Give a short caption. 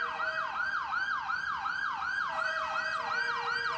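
Fire engine sirens on an emergency run.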